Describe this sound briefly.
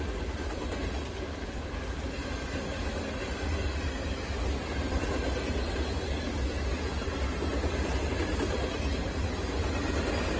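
A freight train of open-top freight cars rolling past at speed, a steady loud noise of steel wheels on the rails.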